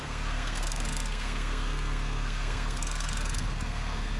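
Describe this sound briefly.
A boat's engine running steadily, with the rush of wind and water over the hull.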